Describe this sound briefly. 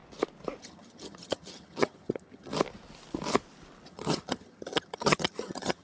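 Knives chopping red onions on cutting boards: quick, uneven taps of the blades striking the boards, with two cooks chopping at once.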